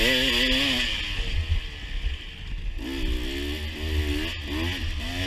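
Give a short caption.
KTM 300 two-stroke single-cylinder dirt bike engine being ridden, the revs rising and falling in quick throttle blips.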